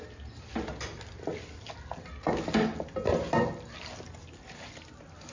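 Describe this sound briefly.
Marinated chicken pieces being mixed by hand in an aluminium pot.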